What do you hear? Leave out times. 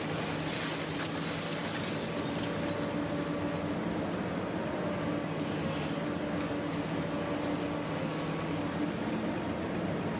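Long-reach demolition excavator running steadily with an engine drone, its hydraulic jaw attachment crunching and tearing through reinforced concrete slabs, with scraping and clattering of concrete and rebar.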